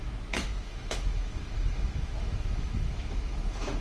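Two sharp clicks about half a second apart, then two softer clicks near the end, over a steady low hum.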